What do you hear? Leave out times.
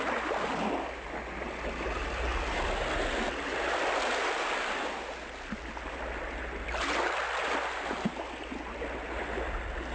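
Ocean surf: waves washing in and out.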